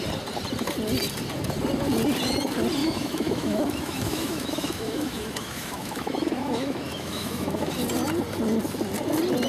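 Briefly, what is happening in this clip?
Rock pigeons cooing close by: a continuous run of low, wavering coos.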